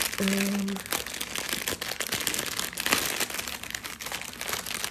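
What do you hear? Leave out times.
Small plastic bags of diamond-painting drills crinkling as they are handled, a dense run of crackles.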